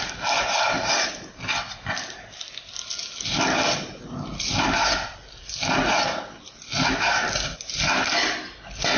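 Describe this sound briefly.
Japanese-style kitchen knife slicing and dicing raw chicken breast on a bamboo cutting board.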